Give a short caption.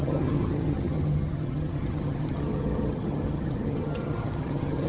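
Porsche 911 (997) flat-six engine heard from inside the cabin at track speed, its pitch climbing under throttle and dropping away several times as the car goes round the circuit.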